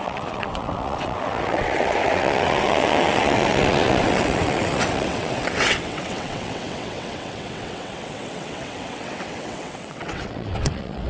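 Surf breaking and washing up a pebble beach: one wave swells to its loudest about two and a half to three and a half seconds in and then fades back to a steady wash. There is a single sharp click about five and a half seconds in, and a low rumble with small knocks near the end.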